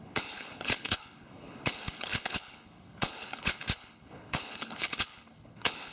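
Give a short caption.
HFC HA118 spring-powered airsoft pistol fired shot after shot through a chronograph.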